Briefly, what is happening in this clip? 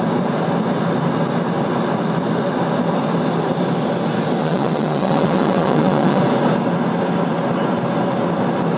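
Steady cabin noise inside a Boeing 777-200 in flight: the drone of its Rolls-Royce Trent engines and the rush of air past the fuselage, a low hum under an even hiss.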